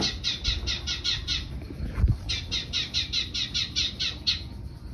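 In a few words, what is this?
house sparrow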